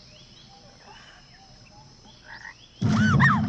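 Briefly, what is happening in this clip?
Frogs croaking around a lake, over a steady high insect-like hum.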